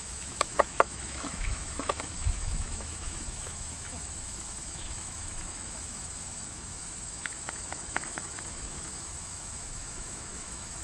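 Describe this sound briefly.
Hooves of an American Quarter Horse gelding walking under saddle: scattered hoof steps and clicks.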